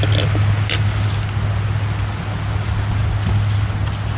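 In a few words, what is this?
engine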